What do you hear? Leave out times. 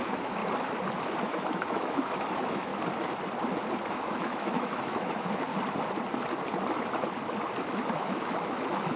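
Shallow creek water running steadily over gravel and stones.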